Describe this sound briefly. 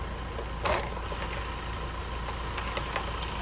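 A vehicle engine idling steadily.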